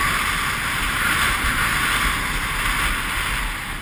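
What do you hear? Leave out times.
Wind rushing over an action camera's microphone and edges scraping and hissing across hard, icy snow during a fast downhill run.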